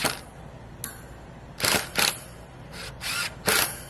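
Ryobi cordless drill driving screws into a wooden 2x4 in a series of short trigger bursts, mostly in pairs, one pair about every second or so.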